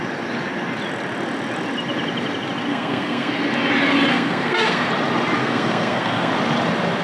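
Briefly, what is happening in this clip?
Steady noise of traffic on a wet highway, swelling as a vehicle passes.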